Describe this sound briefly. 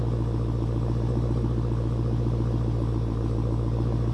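2016 Dodge Challenger SRT Hellcat's supercharged 6.2-litre HEMI V8 idling steadily through its stock exhaust, warming up after a cold start.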